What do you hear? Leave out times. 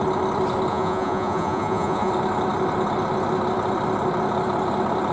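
KiHa 261 series diesel railcar idling at the platform: a steady engine hum with no change in pitch or level.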